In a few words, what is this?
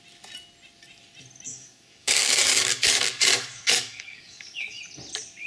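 cordless drill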